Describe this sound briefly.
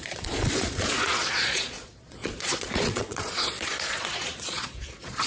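Thick glossy slime mixed with clay being stretched, folded and pressed by hand, giving sticky crackling and clicking, with a few short pauses.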